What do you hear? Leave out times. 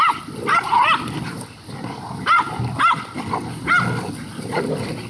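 Several dogs, black mouth cur hog dogs among them, growling continuously as they bite and tug at a wheelbarrow, with clusters of short high yips and whines breaking in from time to time.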